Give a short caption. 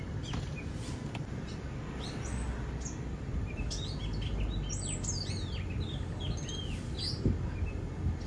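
Small birds chirping and calling, many short tweets one after another, over a steady low rumble.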